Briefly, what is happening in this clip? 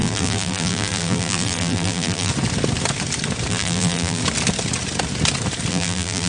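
Wood fire burning in a fireplace: a steady hiss and rush of flame with frequent small, sharp crackles and pops from the burning logs.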